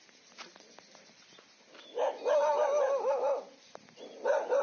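Dogs barking fiercely in long, wavering, howl-like cries: two of them, each about a second and a half, the first about two seconds in.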